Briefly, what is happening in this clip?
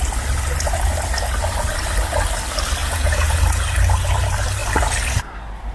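Small brook waterfall trickling and splashing, a steady rush of water over a low rumble.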